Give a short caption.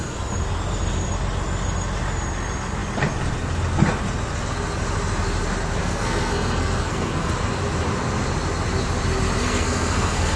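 DAF XF 105 truck's six-cylinder diesel engine running as the truck drives slowly, heard from the cab.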